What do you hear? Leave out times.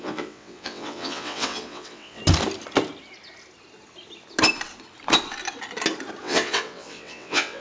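Sharp metallic clicks and clinks of an aluminium lunch box and an aluminium case being handled: latches snapping and lids knocking.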